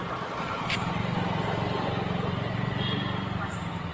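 A vehicle engine running steadily with a rapid low pulse, with people's voices in the background.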